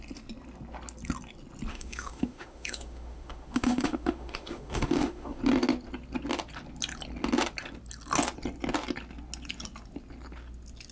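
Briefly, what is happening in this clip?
Close-miked chewing and crunching of spicy marinated raw crab (yangnyeom-gejang), the crab shell cracking between the teeth. The crunches come in irregular runs.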